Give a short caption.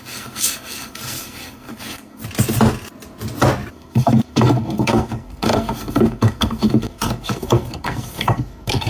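Makeup palettes, compacts and bottles being picked up and set down into the divided compartments of a makeup train case: a steady run of clicks, taps and knocks.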